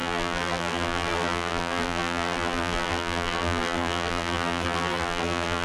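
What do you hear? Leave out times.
Steady, even hiss of outdoor background noise.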